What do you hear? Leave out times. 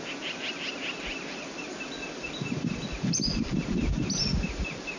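Steady rush of river water.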